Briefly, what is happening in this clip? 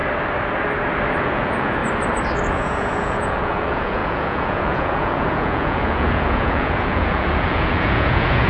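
Airbus A350-941 jet airliner on arrival.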